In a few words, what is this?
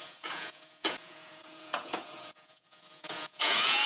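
circular saw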